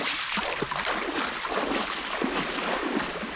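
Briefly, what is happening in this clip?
Sea waves washing onto the shore, the surf noise swelling and fading.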